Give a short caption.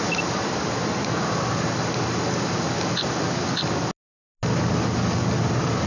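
Steady outdoor background hiss and low rumble.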